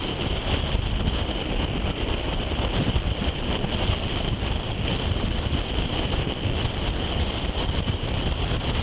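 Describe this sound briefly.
Steady wind rushing over the microphone from a moving steam railway carriage, with the train's running noise beneath it.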